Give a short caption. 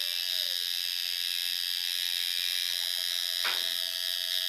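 Electric tattoo machine buzzing steadily and evenly as it works ink into the skin.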